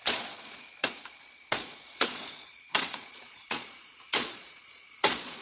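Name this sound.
bamboo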